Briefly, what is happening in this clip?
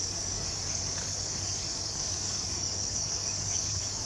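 Steady high-pitched drone of forest insects.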